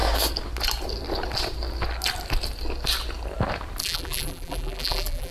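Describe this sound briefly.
Close-miked chewing and mouth smacking while eating braised pork belly with preserved mustard greens over rice, with irregular sharp clicks throughout.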